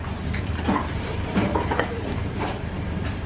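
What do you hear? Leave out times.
Restaurant dining-room ambience: a steady low hum under faint background voices.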